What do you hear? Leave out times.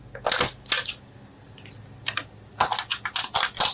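Clicks and crackles of a clear plastic palette tray in short bursts, as fingernails pry lip-shaped pieces out of its compartments and set them onto slime, with quiet gaps between.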